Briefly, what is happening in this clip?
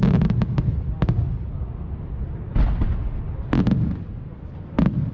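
Aerial fireworks display.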